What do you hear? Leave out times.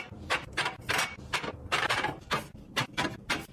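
Glass bottles, cartons and plastic organiser trays being set down on refrigerator shelves.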